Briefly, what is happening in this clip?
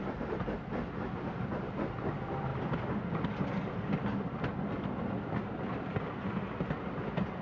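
Steam locomotive hauling a train of coaches past at close range.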